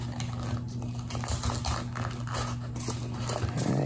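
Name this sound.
paper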